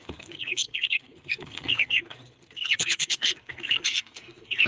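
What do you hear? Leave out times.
A flock of budgerigars chattering and chirping continuously in an aviary, many birds calling at once.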